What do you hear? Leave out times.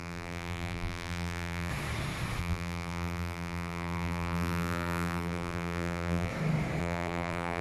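Street traffic on wet roads: engines and tyre hiss.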